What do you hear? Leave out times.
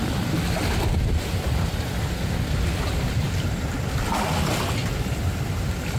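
Small waves washing in and wind buffeting the microphone.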